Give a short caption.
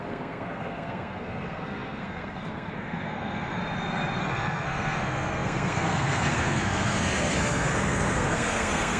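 Jet airliner's engines passing low overhead near the airport. The rushing roar with its high whine swells up, eases and swells again, and the whine falls in pitch as the plane goes by.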